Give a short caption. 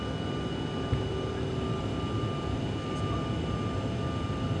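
Cabin noise of an SAS CRJ700 on its takeoff roll and lift-off: the rear-mounted GE CF34 turbofans at takeoff thrust give a loud, steady rush with a high fan whine.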